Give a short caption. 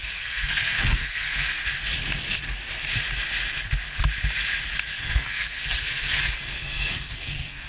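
Skis hissing and scraping over chopped-up snow on a downhill run, swelling and fading through the turns, with frequent low thumps from wind buffeting the camera and bumps in the snow.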